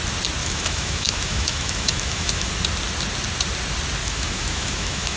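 Cat crunching a whole raw river fish: irregular sharp crunches and crackles as it chews through the bones, the loudest about a second in.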